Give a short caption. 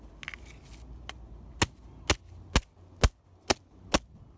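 An iPhone 5 being struck again and again with a metal-shafted tool.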